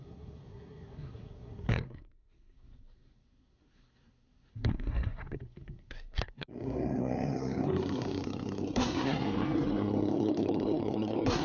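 Nylon rain poncho rustling and scraping against the camera as it is pulled on, with a few sharp knocks. From about six and a half seconds in, a loud steady drone takes over.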